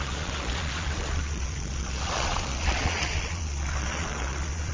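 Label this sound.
waves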